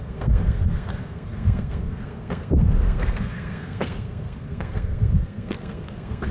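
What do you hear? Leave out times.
A hiker's footsteps on a dirt trail covered in dry leaves and stones.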